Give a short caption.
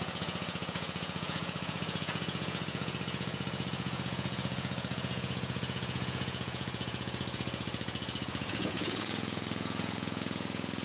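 Ride-on lawn mower engine running steadily as the mower drives down a pair of aluminium checker-plate ramps.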